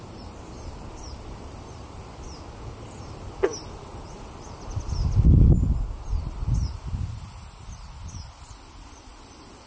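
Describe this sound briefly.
Eastern kingbirds calling: short, high, sharp notes repeated throughout, over a steady high hiss.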